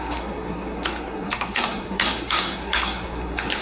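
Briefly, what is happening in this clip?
Typing on a Redragon K586 Brahma mechanical keyboard with Outemu Blue clicky switches: rapid key clicks in runs, with a couple of brief pauses.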